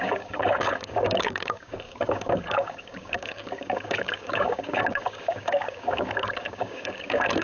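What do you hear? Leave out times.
Sea water sloshing and splashing against a camera held at the surface among small waves, in irregular gushes, over a faint steady low hum.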